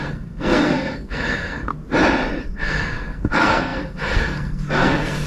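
A person breathing hard and fast through the mouth, quick heavy in-and-out breaths coming nearly two a second, as from exertion.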